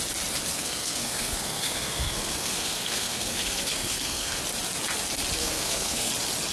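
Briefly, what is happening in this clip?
Hailstorm: hail pelting down on surfaces in a steady, loud hiss.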